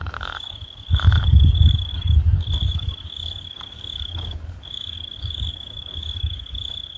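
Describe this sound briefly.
An insect trills steadily at one high pitch, in long stretches broken by short gaps, with bouts of low rumble now and then.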